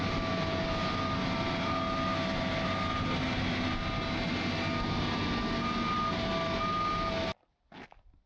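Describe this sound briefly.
Gradall XL4100 wheeled excavator running loud and steady as it drives along, with a steady whine over the engine.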